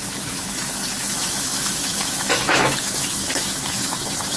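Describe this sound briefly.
Pot of leafy greens boiling on a stove, with a steady bubbling hiss. A utensil stirring in the pot knocks against it a few times.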